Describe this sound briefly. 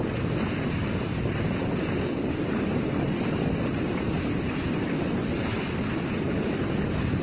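Steady wind buffeting the microphone over the rush of water past a sailboat's bow while under way.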